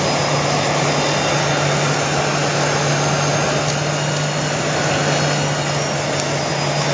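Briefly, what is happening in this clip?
Cabin noise of a Boeing 747-400 on final approach, heard from a window seat over the wing: a steady rush of airflow and its GE CF6-80C2 turbofan engines running, with a steady low hum underneath.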